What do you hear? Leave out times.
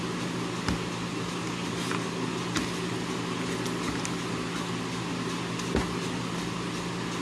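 Steady machine hum with a few light knocks and clicks from hands handling raw tilapia in vinegar marinade on a ceramic plate.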